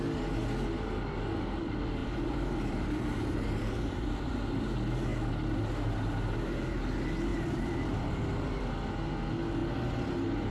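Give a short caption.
Several dirt-track modified race cars' V8 engines running hard around a dirt oval, loud and steady without a break.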